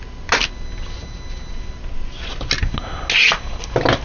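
Trading cards and clear plastic card holders being handled: a few short rubbing, sliding scrapes, the loudest about three and a half seconds in.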